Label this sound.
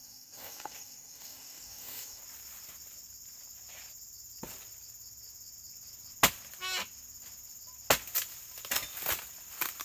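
chopping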